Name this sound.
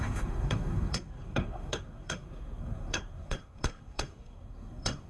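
hammer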